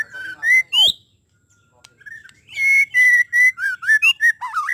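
White-rumped shama singing: two phrases of clear whistled notes with a pause of about a second and a half between them, the second a quick run of varied notes that rise and fall.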